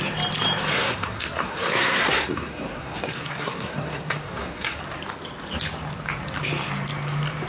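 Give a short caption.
Two people eating rice and curry with their hands.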